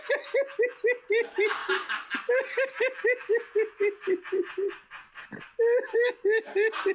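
A person laughing hard and long: rapid runs of 'ha' pulses, about five a second, broken twice by quick breaths.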